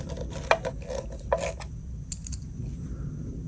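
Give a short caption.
Scattered small clicks and taps of parts being handled and fitted on a tube amplifier kit's chassis.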